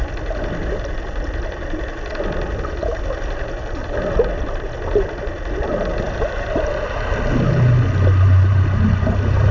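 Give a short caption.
Underwater sound picked up by a submerged camera.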